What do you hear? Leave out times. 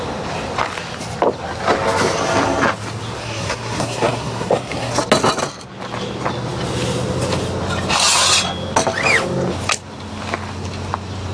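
Knocks and clinks of a wooden board and a tape measure being handled at a miter saw station while measuring lumber.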